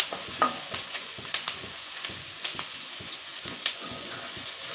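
Chopped onions, green chillies, ginger and garlic sizzling in hot oil in a black wok while a wooden spatula stirs them, with frequent short scrapes and taps of the spatula against the pan. The onions are frying to the translucent stage.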